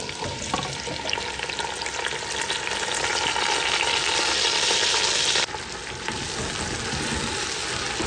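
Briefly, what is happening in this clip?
Sliced onions dropped into hot oil in a stainless steel pot and frying.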